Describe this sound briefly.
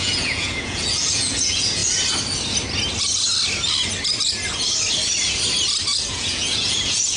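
A chorus of birds chirping and calling, high-pitched, dense and overlapping.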